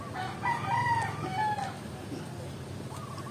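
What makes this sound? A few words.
rooster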